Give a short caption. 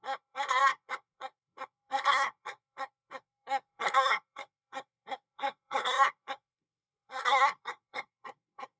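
Laying hen on a straw nest clucking in steady runs of short clucks.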